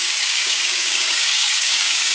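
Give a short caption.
Breaded razor clams frying in hot coconut oil, with a steady sizzle throughout.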